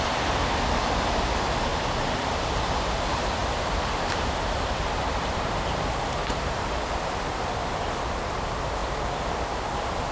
楓香林, Jinsha Township - Forest and Wind
Forest and Wind, Chicken sounds
Zoom H2n MS+XY